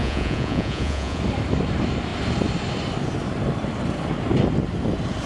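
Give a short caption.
Airbus A330 airliner's twin jet engines on landing approach: a steady, noisy rumble and rush, with wind buffeting the microphone.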